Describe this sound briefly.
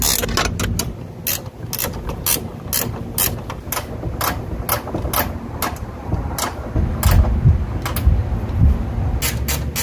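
Ratchet wrench clicking in quick even runs as bolts are run in, with short pauses between runs.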